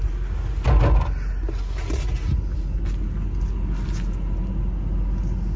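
2001 Toyota Land Cruiser engine idling as a steady low rumble. A loud thump comes about a second in, followed by a few lighter knocks.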